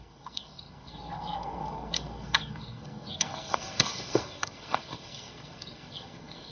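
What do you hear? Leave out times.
Metal pick tip clicking and scraping against a plastic-chromed badge while prising out its faded red plastic colour insert: a handful of small, sharp, irregular clicks over a faint background.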